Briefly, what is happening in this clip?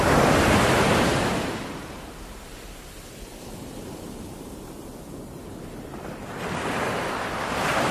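Ocean surf.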